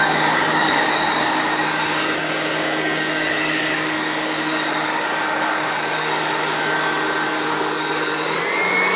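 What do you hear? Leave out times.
Polymake 400 W electric hand blower running continuously, its motor giving a steady high whine over a rush of air.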